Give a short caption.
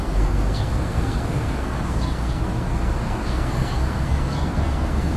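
Sparrows chirping.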